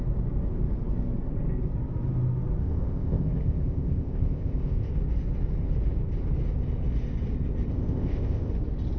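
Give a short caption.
Car ferry's diesel engines running steadily as the ship comes alongside the quay to berth: a loud, deep, even drone with a steady hum.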